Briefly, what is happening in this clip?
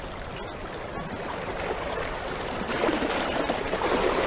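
Rushing water.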